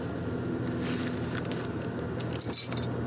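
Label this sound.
metal clinks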